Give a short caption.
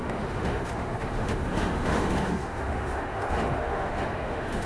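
Tour bus moving through city traffic: steady engine and road noise.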